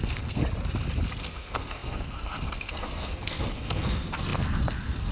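Wind buffeting the microphone as a low, steady rumble, with scattered small clicks and knocks through it.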